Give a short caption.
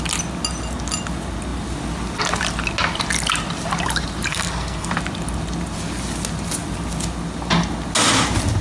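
Red chili-pepper brine for water kimchi being stirred in a stainless steel bowl, with faint sloshing.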